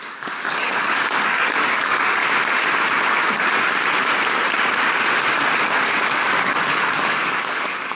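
An audience applauding. The clapping breaks out about half a second in, just after the last chord of the choir and orchestra dies away, and fades out near the end.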